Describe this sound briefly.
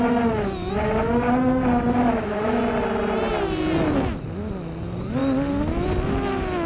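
Brushless motors and propellers of a 215-size quadcopter, heard from its onboard camera: a buzzing whine whose pitch rises and falls with throttle.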